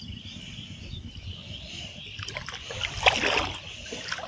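Water dripping and splashing as a wet cast net is hauled up out of the water by hand, with a louder run of splashes about three seconds in.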